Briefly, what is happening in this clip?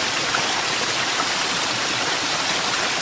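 Tall mountain waterfall dropping off a cliff onto rocks, a steady, even rush of falling water.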